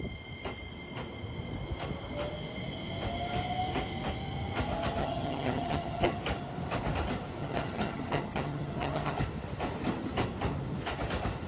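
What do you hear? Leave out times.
Keisei 3000-series electric commuter train pulling out of a station: its traction motors whine, rising in pitch as it accelerates.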